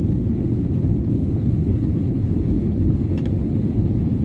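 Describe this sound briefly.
Steady low roar inside a jet airliner's cabin during the climb after takeoff: engine and airflow noise.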